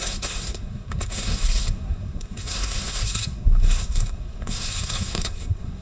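T12 soldering iron tip dragged across the pins of a surface-mount chip, the flux and solder sizzling in five short hissing bursts, one per pass along the pins. A steady low hum runs underneath.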